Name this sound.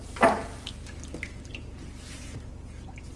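water pouring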